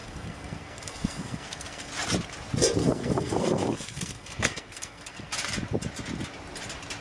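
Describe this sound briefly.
Ash-covered aluminum foil crinkling and rustling in bursts as it is lifted out of a metal pan and dumped, with scattered knocks and scrapes of metal pans and a cast iron Dutch oven. A faint steady hum sits underneath.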